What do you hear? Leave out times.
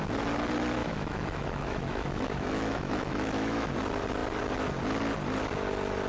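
KTM 450 four-stroke dirt bike engine running at speed under the rider, over a rush of wind and gravel noise.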